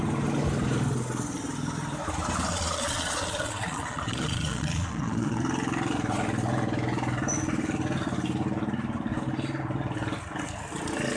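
A motor vehicle's engine running close by, a steady low hum that wavers a little in pitch. There is a single loud knock or clatter about four seconds in.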